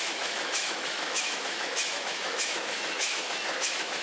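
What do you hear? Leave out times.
Machinery running steadily.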